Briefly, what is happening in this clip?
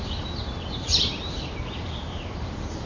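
Outdoor summer ambience.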